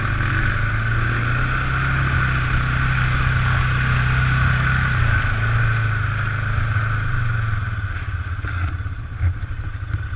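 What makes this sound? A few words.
ATV engine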